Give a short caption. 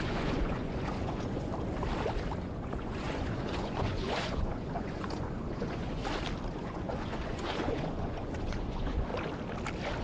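Choppy sea splashing and slapping against a sea kayak's hull, with wind buffeting the microphone throughout.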